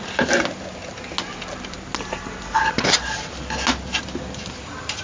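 A terracotta bowl knocking and scraping against a cooking pot as diced mango and spices are tipped in: about six sharp knocks and clatters, the loudest near the end.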